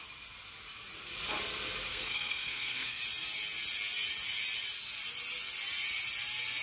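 Handheld electric angle grinder running at speed, its disc cutting a groove into a concrete floor. It eases off briefly about a second in, then runs steadily.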